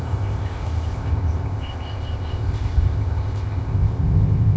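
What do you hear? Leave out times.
Cummins ISC diesel engine of a 2001 New Flyer D30LF transit bus, heard from inside the bus.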